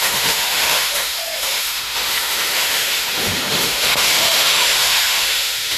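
Steady hissing jungle ambience with faint rustling of vegetation, and a single sharp snap a little after four seconds in.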